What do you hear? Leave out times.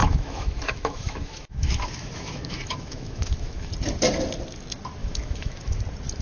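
Engine oil burning and crackling on a hot, clay-coated katana blade just lifted from the oil quench.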